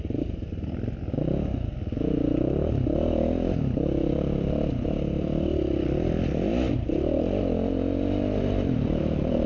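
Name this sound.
vehicle engine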